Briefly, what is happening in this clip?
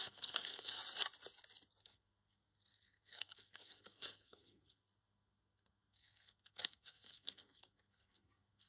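Scissors cutting through paper.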